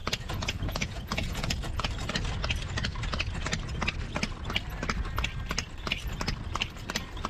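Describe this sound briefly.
Horse's hooves clip-clopping steadily as it pulls the ride along, over a continuous low rumble.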